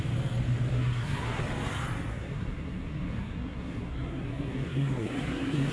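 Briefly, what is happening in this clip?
City street traffic.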